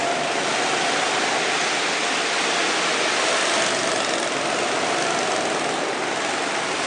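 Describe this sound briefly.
Go-kart engines running as several karts lap the track, their note rising and falling as they accelerate and pass.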